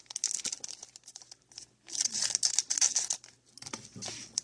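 Foil wrapper of a Pokémon trading-card booster pack crinkling as it is handled and opened by hand, in several bursts with sharp clicks.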